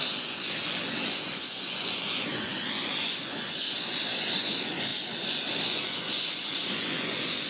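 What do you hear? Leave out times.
Brazing torch flame hissing steadily as it heats heavy-wall copper pipe for a braze repair, with a few brief dips in level.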